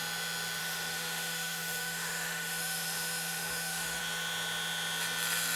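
Corded electric hair clippers running against the scalp, shaving hair, with a steady buzz.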